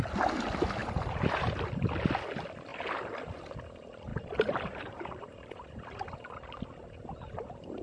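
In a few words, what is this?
wading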